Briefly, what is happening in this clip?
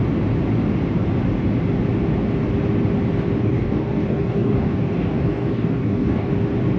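Steady roar of jet engines and rushing air heard inside the cabin of an Airbus A320-family airliner on approach, with a steady engine hum underneath.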